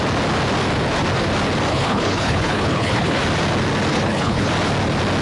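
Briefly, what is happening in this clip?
Wind buffeting a GoPro's microphone on a moving motorcycle, loud and unbroken, with a steady engine drone underneath.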